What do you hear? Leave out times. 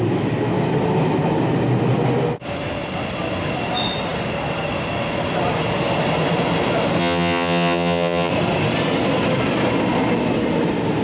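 Helsinki Metro trains in an underground station. A train rumbles along the platform.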